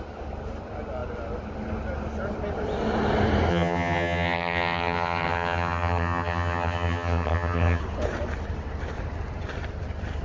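A vehicle passes on the highway: a rumble and tyre noise build to a peak about three and a half to four and a half seconds in, then fade.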